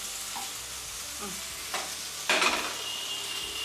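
Masala frying in hot oil in a pan, a steady sizzle while it is stirred, with a louder clatter of the utensil against the pan about two and a half seconds in.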